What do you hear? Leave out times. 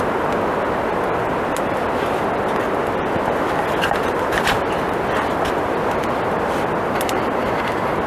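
Campfire of soaked wood burning with a steady hiss and scattered sharp crackles.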